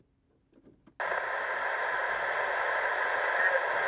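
Railroad radio scanner: near silence with a few faint ticks, then about a second and a half in the squelch opens onto a steady static hiss of an open channel with no voice in it.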